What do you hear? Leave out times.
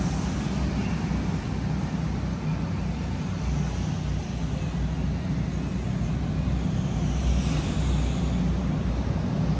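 Go-kart running around an indoor track, heard from on board: a steady, loud motor and tyre drone with no let-up.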